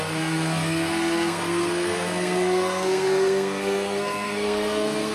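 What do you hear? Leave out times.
1983 Honda CB1100F's JES-built inline-four on CR carburetors making a pull on a chassis dyno.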